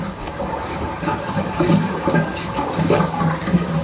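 Bathtub draining: dirty bathwater running out and gurgling down the drain.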